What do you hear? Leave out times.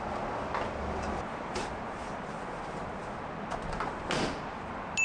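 Knocks, thuds and rustling as bagged inflatable kayaks are stuffed into a plastic deck storage box.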